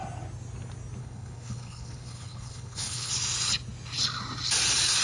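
Refrigerant (freon) hissing out in short spurts as a gauge hose is unscrewed from the brass service port of a ductless mini-split heat pump's outdoor unit: a spurt about two and a half seconds in, a brief puff, then a louder spurt near the end. It is the small expected release while the hose comes off, not a leak.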